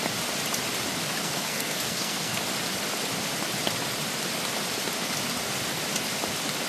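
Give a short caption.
Steady rain falling on the forest foliage, an even hiss with a few sharper ticks of drops here and there.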